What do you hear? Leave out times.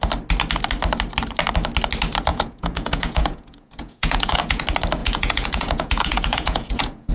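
Fast, continuous typing on a MechWild Mercutio40 40% mechanical keyboard with Gateron Milky Yellow linear switches, an FR4 plate and GMK keycaps: a dense stream of keystroke clacks.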